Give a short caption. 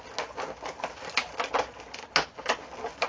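Clear plastic packaging crinkling and crackling in irregular sharp clicks as a small figurine is worked out of it by hand.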